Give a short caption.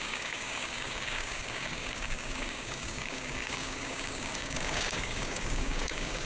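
Mountain bike rolling over a gravel road: a steady crackling crunch of tyres on loose gravel.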